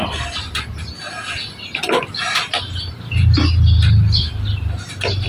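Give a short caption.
A screwdriver clicks and scrapes against a plastic number-plate holder as its screws are driven in, making scattered sharp ticks.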